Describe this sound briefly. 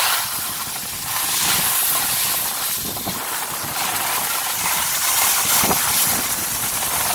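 Skis sliding and scraping over groomed snow: a steady hiss that swells and fades in waves, strongest a few times through.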